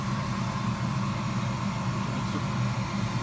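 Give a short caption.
A steady machine hum from the repair bench, even throughout, with a few faint, light metallic clicks from tweezers and small tools handled on the bench.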